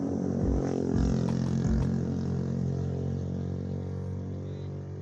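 A motor vehicle's engine running steadily close by, slowly easing in level, with a few low thumps in the first two seconds.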